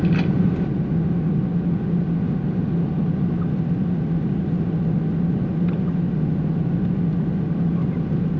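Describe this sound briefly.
Steady drone and low hum inside an Airbus A319 cabin parked at the gate before engine start: the aircraft's air conditioning and ventilation running.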